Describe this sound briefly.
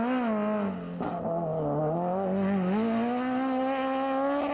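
F2000-class rally car's naturally aspirated engine driven hard at high revs, pulling up through the gears with a pitch drop at each upshift.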